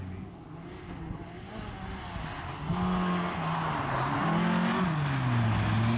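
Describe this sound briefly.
Volvo rally cars driven hard on a gravel stage, engines revving up and down through the gears.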